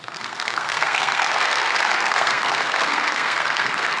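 Audience applauding, building up over the first second and then holding steady.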